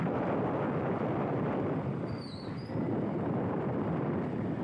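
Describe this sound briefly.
Wind rushing and buffeting over the microphone of a phone carried on a moving motorbike, over road and engine noise; the rush swells and dips.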